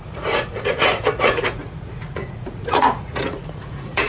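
Stainless steel mess kit's lid scraping and rubbing on the pot rim as it is fitted on, in a series of short scrapes, with a couple of sharp metal clicks near the end as the folding handle is swung over.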